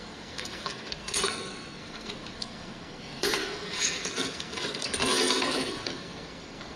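Scattered sharp metallic clinks and taps from a flat screwdriver working against metal parts under a truck's dashboard. The loudest comes about three and a half seconds in, followed by a flurry of lighter clinks.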